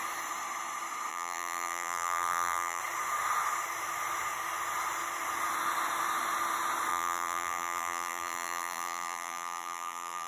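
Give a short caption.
BaByliss hand-held hair dryer running steadily on one setting: a rushing hiss of blown air with a steady whine from its fan motor.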